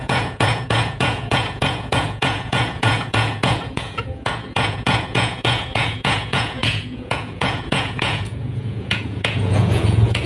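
A hammer peening the rivet pins of a Honda CBR150 clutch outer over a vise, so that the pins flare and lock the new clutch damper rubbers in place. The sharp metal-on-metal strikes come about three a second, then thin out and stop about eight seconds in, with a few lighter taps near the end.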